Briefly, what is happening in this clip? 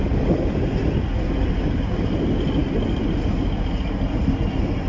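Freight train of hopper wagons loaded with clinker rolling slowly past during shunting, a steady low rumble.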